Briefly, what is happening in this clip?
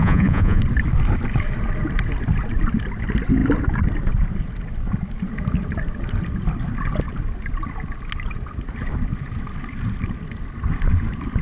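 Muffled underwater water noise recorded just below the surface.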